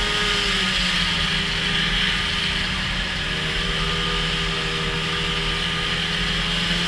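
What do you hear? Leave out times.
Snowmobile engine running at speed.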